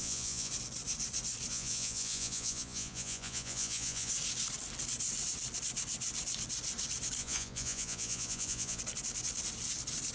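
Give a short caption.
Toothbrush bristles scrubbing a tarnished brass loom jack in small circles: a steady run of quick rasping strokes, working cleaner into the pits and corrosion to lift the tarnish.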